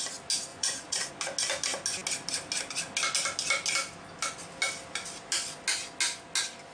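Metal utensil rapidly tapping and scraping inside a plastic mixing bowl, about four quick knocks a second, to get the last of a thick creamy sauce out.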